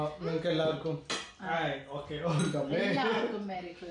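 Wine glasses clinking together in a toast, with a sharp clink a little over a second in, under several voices talking.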